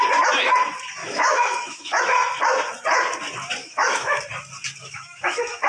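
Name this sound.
dog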